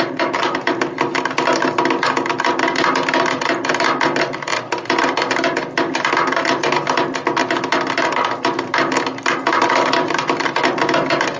A sound of water drops in a drainpipe from melting snow, recorded with Sony PCM D100.